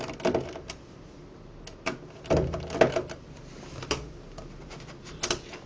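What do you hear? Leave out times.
Screwdriver turning small screws out of a laptop's plastic LCD bezel: rapid, irregular clicking of the bit in the screw heads and against the plastic, with a few louder knocks from handling the panel.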